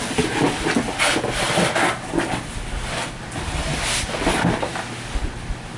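Cardboard and paper handled in a shipping box: flaps and packing paper rustling, crinkling and scraping in a run of irregular crackles as the box is opened and its contents lifted out.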